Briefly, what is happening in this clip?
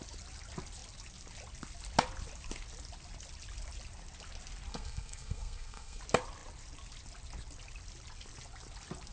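Tennis ball struck by a Yonex VCORE Tour G racket in a groundstroke rally.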